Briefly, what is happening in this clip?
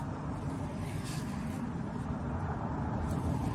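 Road traffic noise.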